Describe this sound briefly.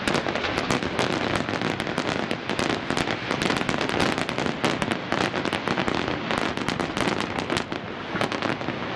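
Large fireworks display: aerial shells bursting in a dense, unbroken barrage of bangs and crackles.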